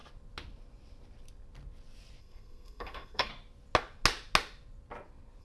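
A deck of tarot cards being shuffled and handled by hand: scattered soft clicks and rustles, then three sharp snaps of the cards about three and a half seconds in.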